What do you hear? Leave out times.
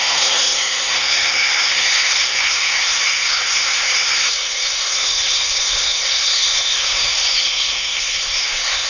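Handheld electric angle grinder with an abrasive disc grinding the edge of a steel circular-saw-blade knife blank: a steady motor whine under the hiss of the disc on the steel.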